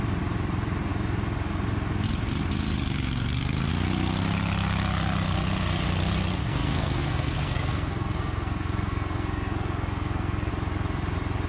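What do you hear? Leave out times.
Off-road garden tractor engine running steadily under load.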